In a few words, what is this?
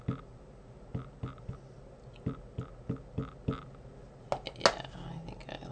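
ink pad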